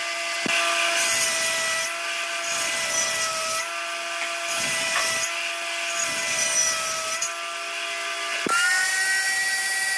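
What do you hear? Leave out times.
A woodworking power tool running with a steady whine.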